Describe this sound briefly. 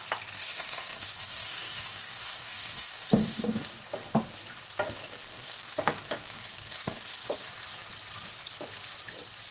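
Diced onions and green peppers sizzling in oil in a frying pan, stirred with a wooden spoon that knocks against the pan at irregular intervals.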